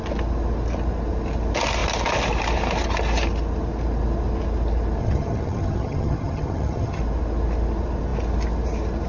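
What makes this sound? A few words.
chewing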